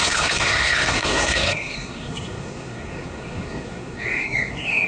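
Water splashing and sloshing as hands grope through shallow muddy water, with bird chirps over it. The sound cuts off abruptly a little under two seconds in, leaving near silence broken by a couple of faint bird chirps near the end.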